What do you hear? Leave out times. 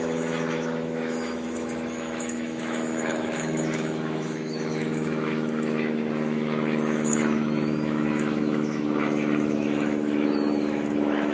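Steady drone of an engine, growing slowly louder, with a few bird chirps over it.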